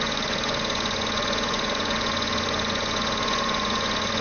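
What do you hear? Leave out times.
Film projector running: a steady mechanical whir with a constant high-pitched tone and a low pulsing hum from the motor and film transport.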